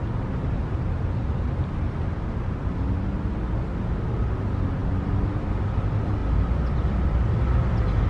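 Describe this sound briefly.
SEPTA AEM-7 electric locomotive and its commuter train approaching on the rails.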